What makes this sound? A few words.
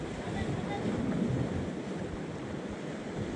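ocean waves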